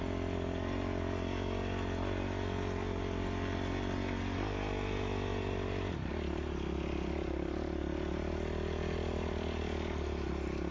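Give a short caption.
Yamaha YFZ450R sport quad's single-cylinder four-stroke engine running hard under riding, its pitch rising and falling with the throttle and shifting in steps through gear changes.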